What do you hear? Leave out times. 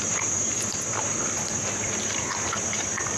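Steady high-pitched drone of insects calling, with scattered close-up chewing and mouth clicks from someone eating.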